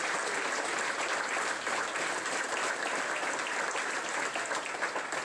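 Audience applauding, many people clapping steadily at an even level throughout.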